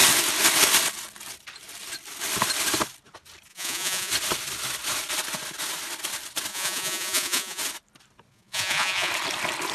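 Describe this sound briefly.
Thin clear plastic bag crinkling and rustling as gloved hands handle it in a plastic bucket.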